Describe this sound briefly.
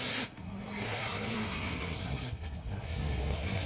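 Car engine accelerating hard through the gears, heard from inside a car's cabin.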